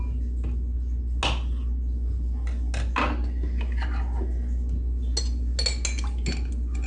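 Scattered clinks and knocks of glassware and a utensil as olives are handled: olives dropped into a glass bowl, then a fork clinking inside a glass olive jar, a quick cluster of clinks about five and a half seconds in.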